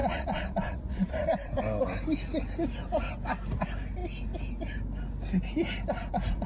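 Two men laughing hard in a car cabin, in short, irregular bursts.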